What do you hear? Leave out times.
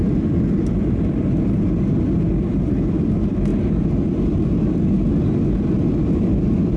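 Steady low rumble of a Ryanair Boeing 737's jet engines and wheels, heard inside the passenger cabin as the plane rolls along the ground.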